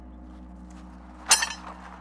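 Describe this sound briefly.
Hammer blows ringing on metal: a few uneven strikes.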